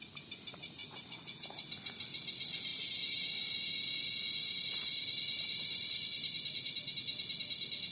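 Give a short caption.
Insects calling in the field.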